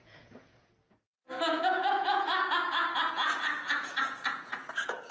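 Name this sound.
laughter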